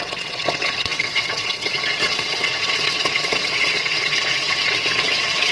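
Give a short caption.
Raw mutton pieces going into hot oil in a pressure cooker.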